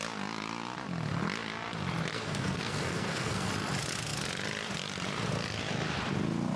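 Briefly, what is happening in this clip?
Racing ATV (quad) engines revving hard and rising and falling in pitch as riders power through mud and up the trail. The sound cuts out for an instant a few times.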